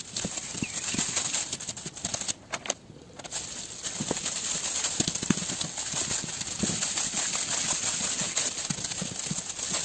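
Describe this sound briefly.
Pizza dough being kneaded by a hand in a plastic glove on a tabletop: soft thuds at an uneven pace as the dough is pressed and pushed against the surface, over a steady hiss.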